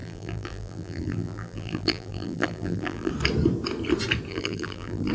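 Close-up chewing of a mouthful of dumpling, a steady run of small, irregular mouth clicks and smacks.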